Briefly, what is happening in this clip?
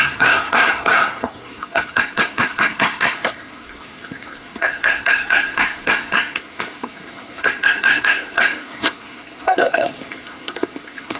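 Knife blade chopping into a green bamboo stalk: quick bursts of five to eight sharp knocks, each strike ringing briefly off the hollow bamboo.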